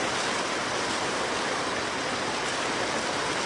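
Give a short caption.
Steady rush of splashing water from a large plaza fountain.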